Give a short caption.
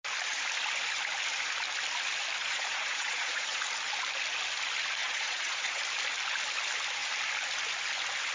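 Steady rushing of a forest stream over small rocky cascades.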